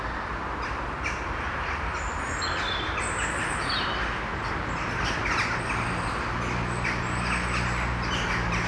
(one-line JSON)
{"title": "Maintenon, France - Crows war", "date": "2016-12-24 17:30:00", "description": "In this private wood, nobody is going and crows are living. Every evening, they talk about their day, it makes very noisy screams you can hear every winter early on the evening (something like 5 PM). I put a microphone in the forest and went alone in the kindergarden just near. At the beginning of the recording, a blackbird sing very near the recorder. A plane is passing by and after, the crows make war, as every evening. This is christmas and there's a lot of cars driving the small street called rue Thiers.", "latitude": "48.59", "longitude": "1.58", "altitude": "110", "timezone": "GMT+1"}